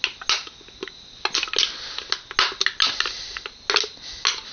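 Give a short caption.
Thin aluminium beer can being dented by hand, its wall crackling and popping in a run of sharp, irregular clicks.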